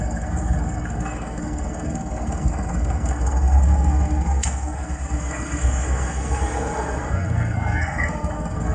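Low rumble of engines from nearby traffic, with faint steady engine tones, heaviest around the middle. A single sharp click about four seconds in.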